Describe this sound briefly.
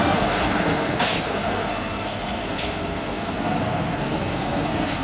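Steady rushing roar of a restaurant kitchen, with a few faint clicks and knocks.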